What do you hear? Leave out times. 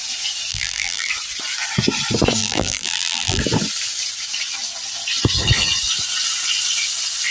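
Pork frying in hot oil in a wok: a steady sizzle with many small crackling pops that starts suddenly.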